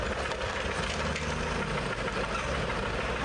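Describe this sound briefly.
Diesel engine of a tractor-based road roller running steadily as the roller compacts a fresh asphalt patch.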